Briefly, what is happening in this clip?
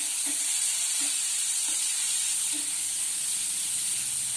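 Sliced onion and chopped tomato frying in hot oil in a frying pan, a steady sizzle. A steel spatula stirs and scrapes through them with scattered light knocks against the pan.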